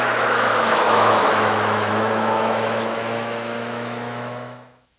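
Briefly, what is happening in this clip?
Chevrolet Cruze's 1.3-litre engine and tyres as the car drives past, starting after a moment of near silence.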